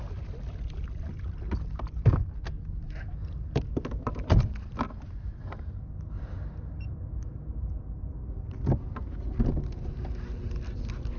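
Scattered clicks, knocks and rattles of fishing gear being handled on a boat over a steady low hum, with the sharpest knocks about a third of the way in.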